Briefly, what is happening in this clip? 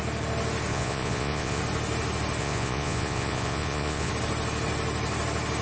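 Portable car baler's hydraulic power unit running at a steady drone while its grapple arm works.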